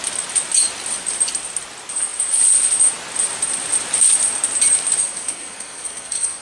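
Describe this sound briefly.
Metal chains swinging and jangling: a continuous metallic rattle broken by frequent sharp clinks of links knocking together.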